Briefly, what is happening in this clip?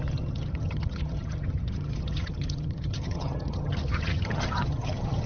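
Sink drain gurgling and bubbling with irregular crackles over a deep, steady rumble.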